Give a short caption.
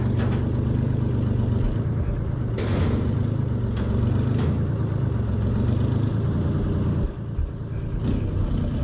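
Clark Michigan wheel loader's diesel engine idling.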